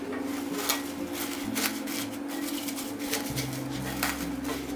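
Plastic cling film crinkling and crackling in quick, irregular bursts as it is stretched over a glass bowl of dough and pressed down around it.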